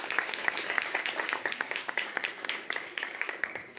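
Audience applauding, with one person's hand claps close by standing out as sharp, distinct claps over the general applause. The applause fades near the end.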